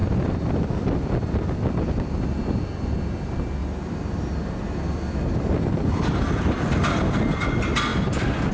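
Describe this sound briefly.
Steady loud drone of an offshore vessel's deck machinery.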